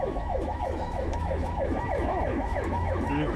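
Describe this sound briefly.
A siren yelping.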